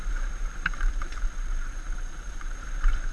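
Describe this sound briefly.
Dirt bike engine running steadily while the bike rides along a rough dirt track, with a heavy, uneven low rumble underneath and occasional small knocks.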